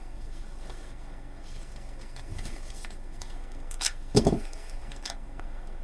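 Foil trading-card pack wrapper crinkling and rustling as gloved hands handle it and begin opening it. It gives soft scattered crackles, with one louder rustle about four and a half seconds in.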